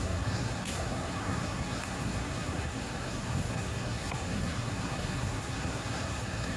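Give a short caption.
Outdoor natural ambience: a steady low rumble.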